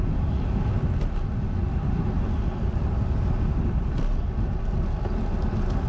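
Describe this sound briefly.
Wind rumbling on the camera microphone of a moving bicycle, over a steady hum of road noise, with a few faint clicks.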